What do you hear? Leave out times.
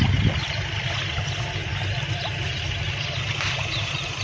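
Shallow canal water sloshing and splashing as a man wades through it, groping in the mud by hand for fish.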